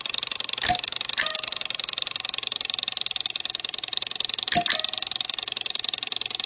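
Wind-up portable gramophone running: a steady hiss with a few sharp clicks, a pair about a second in and another pair near five seconds.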